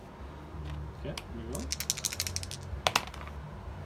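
Six-sided dice clicking on the gaming table and against each other as they are handled and rolled. There is a quick flurry of small clicks about two seconds in and two sharp, louder clicks about three seconds in.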